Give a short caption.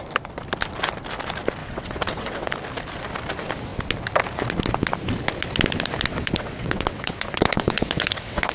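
Hand work reattaching tar paper to a wooden box blind: scattered knocks and clatter.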